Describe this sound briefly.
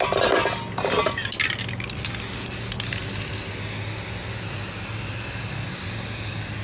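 Aerosol spray paint can hissing in long bursts as paint is sprayed onto a canvas. Several sharp knocks, louder than the hiss, are spread through it.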